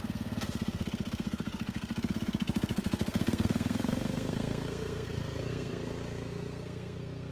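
KTM 450cc single-cylinder four-stroke dirt bike engine in a Power Wheels Porsche kart, running with a fast even beat. It gets loudest about two and a half to three and a half seconds in as the kart pulls away, then fades as it drives off.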